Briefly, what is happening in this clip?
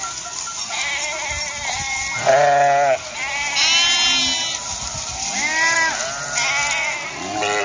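A flock of sheep and lambs bleating, many overlapping calls at different pitches, one after another throughout.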